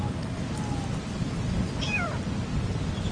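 Young kitten meowing: one short, high-pitched mew that falls in pitch about two seconds in, and another starting right at the end.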